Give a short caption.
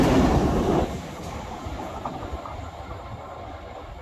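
Vivalto double-deck regional train, drawn by an E.464 electric locomotive, passing through at speed with a rush of air and wheels clattering on the rails.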